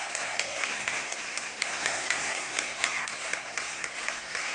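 Theatre audience applauding: steady clapping from many hands.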